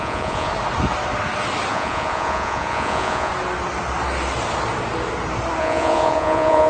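Highway traffic going by close at hand: a steady rush of tyre and engine noise from passing cars and a truck. There is a single sharp knock about half a second in. Near the end a passing vehicle's whine grows louder and slowly falls in pitch as it goes by.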